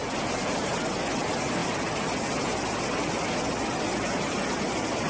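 Loud, steady rushing of a fast-flowing floodwater torrent.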